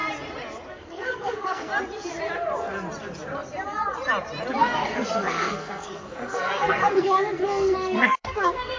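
Voices of a group of children and adults talking and calling out over one another, unclear chatter with no words standing out.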